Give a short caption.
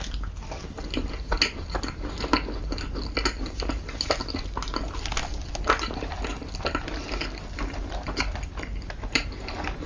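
Close-miked chewing of an overstuffed macaron: a steady run of soft, wet mouth clicks and smacks.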